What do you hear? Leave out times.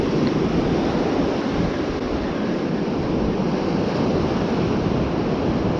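Ocean surf breaking and washing up a sandy beach, a steady wash of noise.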